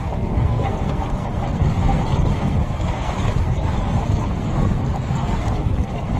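Steady rush of wind and water on a sailboat under sail, the wind rumbling on the microphone and the water rushing along the hull.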